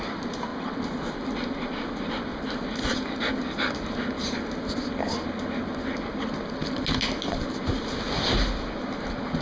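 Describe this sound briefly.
Dogs playing on a tile floor, with scattered clicks over a steady low hum.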